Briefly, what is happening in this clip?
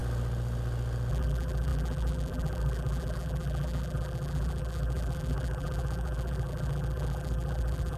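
Piper Warrior II's four-cylinder Lycoming O-320 engine and two-blade propeller running at a steady power setting on approach, heard from inside the cabin as a loud, even drone that does not change.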